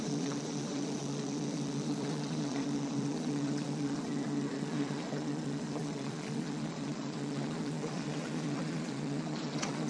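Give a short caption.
Steady hum of a small motor on a jon boat, running unchanged with a few faint ticks.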